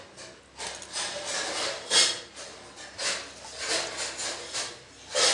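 Hands rubbing and scraping as boiled potatoes are peeled by hand and the loose skins are scooped up off a concrete floor: about five irregular scrapes, the loudest about two seconds in and near the end.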